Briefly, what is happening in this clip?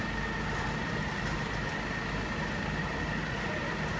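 Flatbed recovery truck's engine running steadily, with a steady high-pitched whine from its loading gear as the car is drawn up the tilted bed.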